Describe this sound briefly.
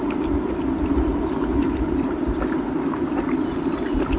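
Dogs eating from a metal bowl: irregular chewing, crunching and clicking of mouths and teeth. Underneath runs a steady low rush.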